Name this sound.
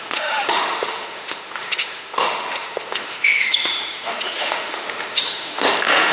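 applause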